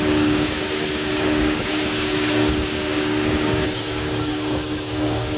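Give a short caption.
Speedboat engine running steadily at speed, with water rushing and splashing along the hull and wind buffeting the microphone.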